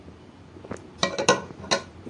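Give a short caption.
Metal spoon clinking and scraping against a glass jar and a pot as thick apricot jam is spooned in: irregular taps and knocks.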